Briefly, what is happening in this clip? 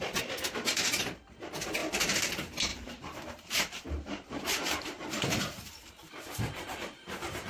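A power tool runs loudly and steadily.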